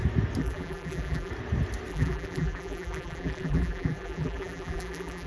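Budgies pecking and cracking seed at a plastic feed dish: scattered faint clicks over an irregular low thumping rumble.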